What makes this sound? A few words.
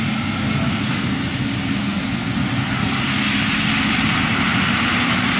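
tractor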